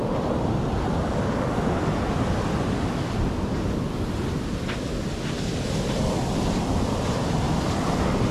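Mediterranean surf washing onto the beach in a continuous rush that swells and eases, with wind buffeting the microphone as a low rumble.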